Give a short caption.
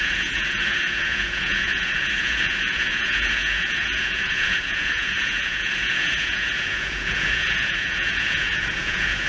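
Yamaha YBR125 single-cylinder motorcycle cruising at speed, heard through a GoPro: a steady rush of wind across the camera's microphone with the engine's low running sound underneath.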